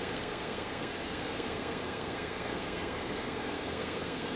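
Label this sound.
machinery hum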